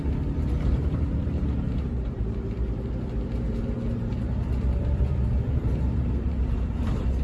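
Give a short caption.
Volvo B11RT coach's diesel engine and road rumble heard inside the passenger cabin. The engine note rises and falls several times.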